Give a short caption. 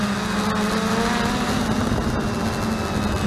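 Eye One Xtreme quadcopter's electric motors and propellers whining steadily, heard from on board the quad.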